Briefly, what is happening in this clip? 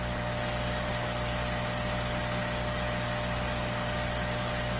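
Steady low mechanical hum with a faint regular pulsing in the bass.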